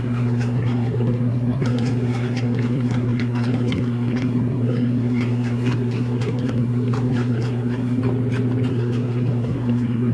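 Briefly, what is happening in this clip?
A raccoon crunching and chewing Fruit Loops cereal.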